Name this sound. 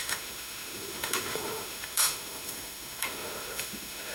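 shotgun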